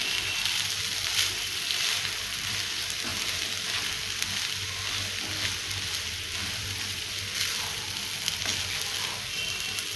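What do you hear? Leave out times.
Rice and soya chunks in masala sizzling in a nonstick pan, stirred with a wooden spatula, with scattered scrapes and taps of the spatula against the pan.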